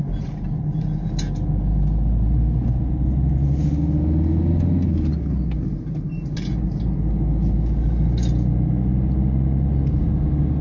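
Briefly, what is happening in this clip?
Car engine and tyre noise heard from inside the cabin while driving slowly in a low gear: a steady low rumble whose engine note rises and dips a few times as the speed changes.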